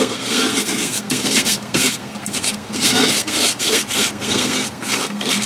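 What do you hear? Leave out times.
Small paintbrush scrubbing and dabbing black acrylic paint onto a plaster surface.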